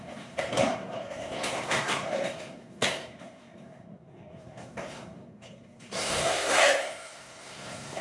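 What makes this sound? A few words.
power drill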